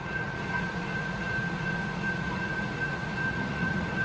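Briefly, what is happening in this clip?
Level crossing bells ringing steadily as a Metro X'Trapolis electric train passes over the crossing. Its motors whine upward in pitch as it picks up speed.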